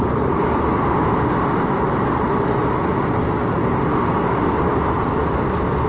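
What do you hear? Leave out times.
Metro train running, heard from inside the passenger car: a continuous rumble.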